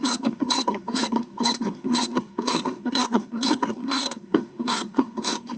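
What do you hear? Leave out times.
Hand ratchet wrench clicking in quick, even strokes as bolts are run in to fasten the new fuel tank up into place.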